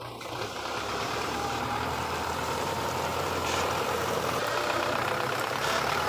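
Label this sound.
tractor engine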